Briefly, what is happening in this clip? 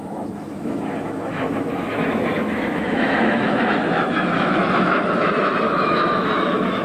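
An airplane flying over.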